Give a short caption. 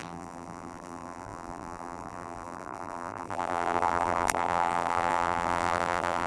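Low-floor electric trams running on the rails at a stop.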